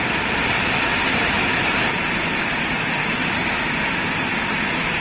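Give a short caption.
Underground cave stream rushing over waterfalls and cascades: a steady, loud rush of white water with no break.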